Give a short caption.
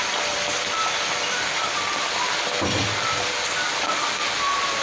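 Mixed vegetables frying in oil in a kadai.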